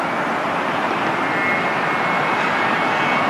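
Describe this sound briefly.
Twin Garrett TFE731 turbofan engines of a Learjet 31 at takeoff power during the takeoff roll, a jet roar growing steadily louder as the aircraft speeds closer.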